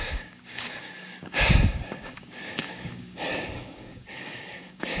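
A person's heavy breathing, out of breath from climbing the rocks: several loud breaths one to two seconds apart. The loudest comes about two seconds in, with a low thump.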